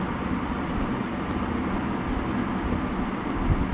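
Steady background noise, a low rumble with hiss, with a couple of faint clicks near the end.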